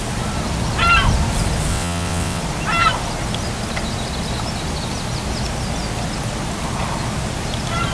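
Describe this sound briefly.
Geese honking, faint.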